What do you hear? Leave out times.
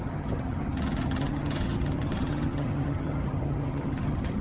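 Inside a moving bus: steady engine drone and road rumble, the engine's tone slowly drifting and stepping in pitch as the bus changes speed.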